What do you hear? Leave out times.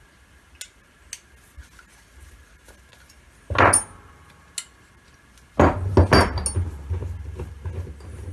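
A metal concho die set being handled and opened on a wooden workbench: scattered metal clinks and knocks on wood, with low handling rustle between them.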